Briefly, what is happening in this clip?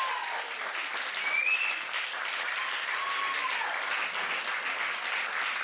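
Audience applauding, with a few cheers on top.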